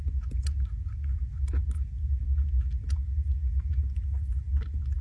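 Rabbit chewing a piece of juicy red fruit: a scatter of small, quick, crisp clicks and crunches, over a steady low rumble.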